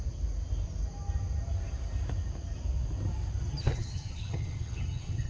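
Steady high-pitched insect chorus over a low outdoor rumble, with a sharp click about three and a half seconds in and another near the end.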